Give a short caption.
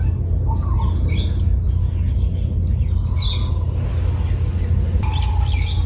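Small birds chirping and tweeting in short, repeated calls, over a steady low background hum.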